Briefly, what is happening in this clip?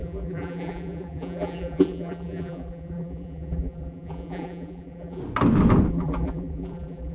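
Squash rally: the ball is struck by rackets and hits the court walls in a run of sharp knocks, with low voices underneath.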